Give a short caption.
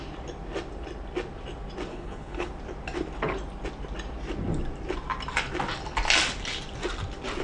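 Two people chewing and biting food.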